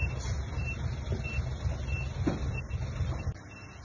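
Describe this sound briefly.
Bulldozer's diesel engine running under load.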